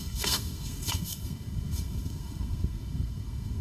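Dry bamboo grass stalks being cut, with two crisp snaps, the first about half a second in and the second about a second in, and a fainter one near two seconds. After that only a low, steady background hum remains.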